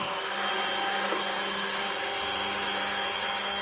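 Hand-held immersion blender running steadily with a constant motor whine, its blade churning a jug of liquid to emulsify a syrup, plant milk and coconut oil cream.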